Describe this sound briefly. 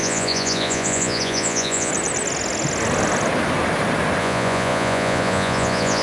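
Mountain creek rushing steadily over rocks, its tone shifting slightly a few times.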